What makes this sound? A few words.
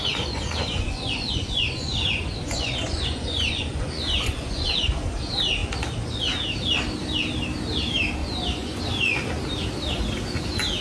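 bird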